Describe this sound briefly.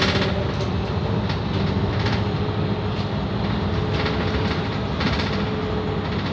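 Volvo B7RLE bus's six-cylinder diesel engine and road noise heard from inside the passenger cabin as the bus drives along, with a few knocks and rattles from the body.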